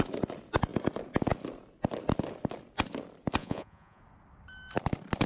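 Rapid rifle fire from an Army carbine heard from the shooter's position: many sharp shots, often in quick pairs, for several seconds, a short lull, then another fast string. A brief high tone sounds during the lull about four and a half seconds in.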